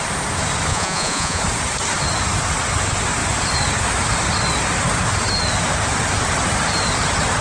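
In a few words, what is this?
bird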